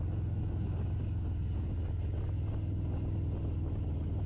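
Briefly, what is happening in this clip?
Motorcycle engine under way.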